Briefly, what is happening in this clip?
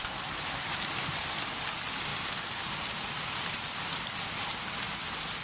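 Heavy hail pelting paving and a garden: a dense, steady patter of countless hailstones striking the ground.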